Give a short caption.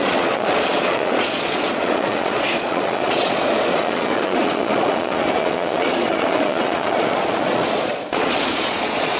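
Autorack freight cars rolling past on the rails: a steady rumble and clatter of wheels with scattered clanks.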